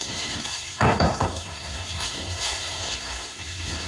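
Tap water running and splashing through wheat grains in a plastic colander in a kitchen sink. About a second in come two sharp knocks as the bowl and colander are handled against the sink.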